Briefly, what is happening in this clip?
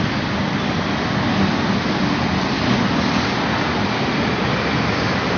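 Steady outdoor background roar, typical of distant road traffic.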